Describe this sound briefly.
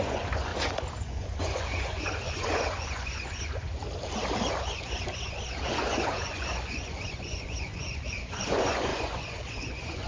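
Small waves washing on a sandy beach in repeated soft swells, with wind rumbling on the microphone.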